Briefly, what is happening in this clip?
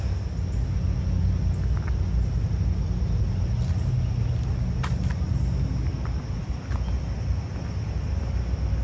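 Outdoor ambience of insects chirring in a steady high drone over a low rumble.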